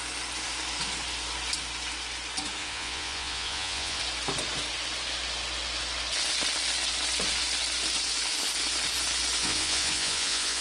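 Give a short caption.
Chicken drumsticks sizzling as they pan-fry in hot olive oil, browning on each side, with a few sharp clicks of metal tongs against the pan as the pieces are turned.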